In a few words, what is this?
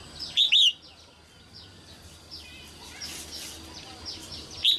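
bulbul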